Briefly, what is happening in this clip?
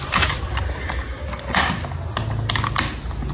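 Plastic clicks and taps as a toy RC car's handheld remote is handled and its battery cover is prised off.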